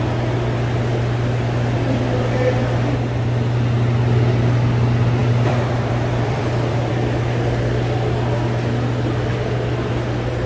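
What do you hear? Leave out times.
Steady low mechanical hum with a faint murmur of distant voices.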